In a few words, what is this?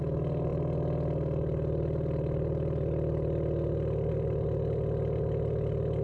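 car exhaust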